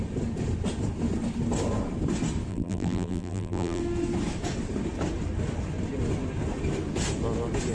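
Wheels of an express train's passenger coach clattering over rail joints, with a steady rumble of the running train, heard through an open coach door.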